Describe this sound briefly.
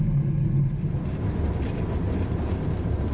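Electric locomotive under way, heard from on board: a steady low electrical hum.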